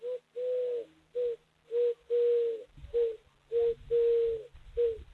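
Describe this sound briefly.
Eurasian collared dove calling: a three-note coo-COO-coo.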